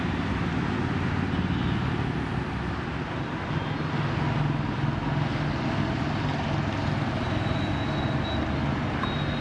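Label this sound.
machinery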